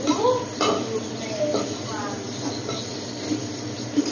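Hot oil sizzling in a wok as fried tofu is lifted out with a wire spider strainer and a metal spatula, the utensils knocking and scraping against the wok several times.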